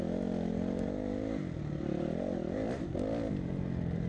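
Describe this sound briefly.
Enduro dirt-bike engine revving up and down constantly as the bike is raced along a dirt trail, heard close up from the rider's own bike.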